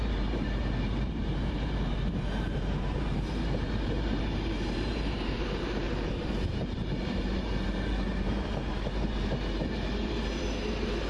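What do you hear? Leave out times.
Class 390 Pendolino electric multiple unit pulling out and running past close by.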